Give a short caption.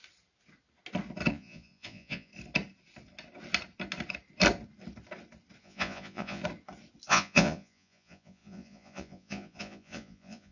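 Irregular metal clinks, taps and rattles of a steel steering-neck bracket and its bolts being worked loose by hand from the side of a plastic cooler scooter body, with a few sharper knocks.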